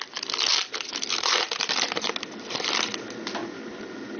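A trading card pack's wrapper crinkling and tearing as it is opened, in quick irregular crackles that die away after about three and a half seconds.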